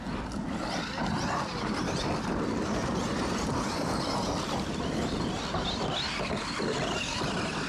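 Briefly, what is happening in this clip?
Large-scale electric RC cars racing on a dirt track: the whine of their motors rising and falling as they accelerate and brake, with tyres churning over dirt and gravel.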